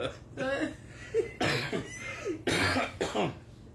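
A person coughing, two loud coughs about a second apart, after a moment of laughing and voice sounds.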